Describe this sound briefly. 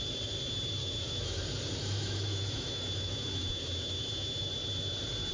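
F/A-18's jet engines running steadily, heard from inside the cockpit: a deep continuous rumble with a thin, steady high whine above it.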